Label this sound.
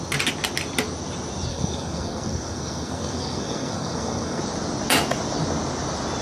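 air rifle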